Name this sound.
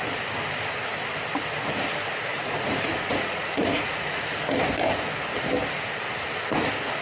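spatula on wok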